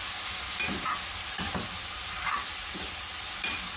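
Shredded cabbage and egg sizzling in a metal pot while a metal slotted spoon stirs it, the spoon knocking and scraping against the pot about six times at uneven intervals.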